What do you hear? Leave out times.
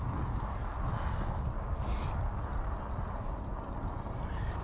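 Wind rushing and buffeting on the microphone during a bicycle ride, a steady loud rumble with no clear pitch.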